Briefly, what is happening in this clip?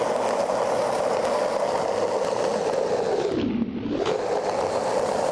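Skateboard wheels rolling fast over rough asphalt.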